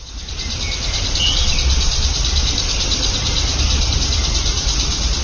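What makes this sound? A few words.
insects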